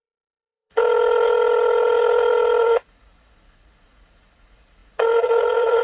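A telephone ringing: two steady, buzzy rings of about two seconds each, with a pause of about two seconds between them.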